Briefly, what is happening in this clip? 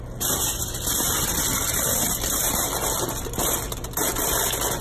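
Aluminium foil crinkling and crackling in irregular spurts as hands spread it over a pot and press it down around the rim, sealing the pot of rice for dum steaming.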